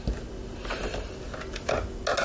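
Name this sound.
vacuum parts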